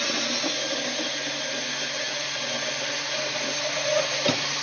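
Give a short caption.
Small vertical bandsaw running and cutting through stainless steel exhaust tubing, with a steady motor hum under the rasp of the blade.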